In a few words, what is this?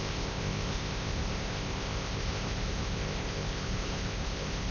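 hiss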